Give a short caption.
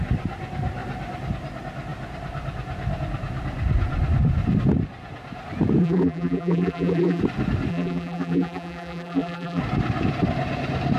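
Twin WDM 3D ALCO diesel locomotives hauling an express, their engines chugging and growing steadily louder as they approach.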